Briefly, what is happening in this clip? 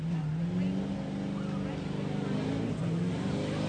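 Chevrolet diesel pickup truck engine revved up and down several times.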